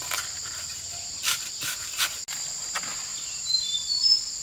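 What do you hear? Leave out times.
A steady, high-pitched chorus of insects.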